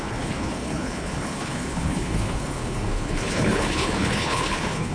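Road traffic: a steady low hum of passing vehicles, with one vehicle going by close, building from about halfway and fading near the end.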